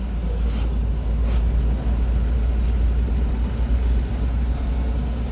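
Inside a moving car: a steady low rumble of engine and tyres on the road.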